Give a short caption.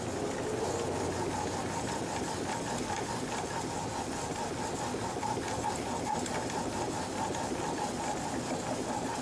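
Steel blade clamped in a honing jig being rubbed back and forth over an extra-fine DMT diamond sharpening stone: a steady, continuous scraping. This is the final extra-fine honing stage of the edge.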